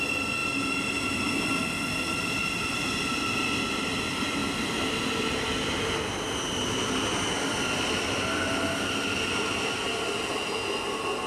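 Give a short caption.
Thameslink Class 700 electric multiple unit pulling out of the station.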